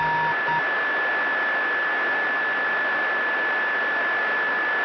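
Loud, steady radio static on the air-to-ground voice channel, an open channel hissing with no one talking, with a steady high whistle tone running through it.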